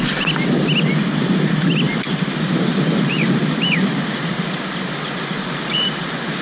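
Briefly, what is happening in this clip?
Steady low outdoor background rumble.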